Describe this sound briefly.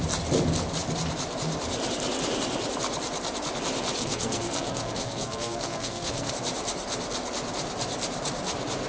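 Bamboo tea whisk (chasen) whisking matcha in a rough-textured ceramic tea bowl: a rapid, steady scratchy swishing as the tea is whipped to a froth.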